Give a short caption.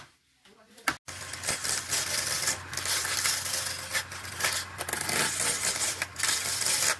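A few sharp chops of a large blade into a square hardwood blank.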